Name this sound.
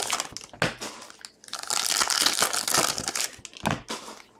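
card pack wrapper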